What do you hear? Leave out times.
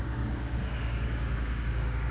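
A diesel engine running steadily with a low rumble, from crawler excavators working a demolition site, with street vehicle noise around it.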